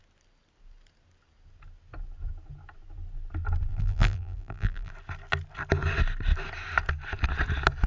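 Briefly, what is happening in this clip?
Jeep Grand Cherokee ZJ driving through deep fresh snow: the engine works under load while the tyres churn and crunch the snow, with many sharp clicks over a rumble.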